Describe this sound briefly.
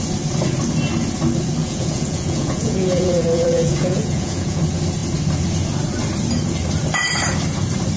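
Tabletop wet grinder running, its stone roller turning in the steel drum as it grinds soaked rice, a steady hum.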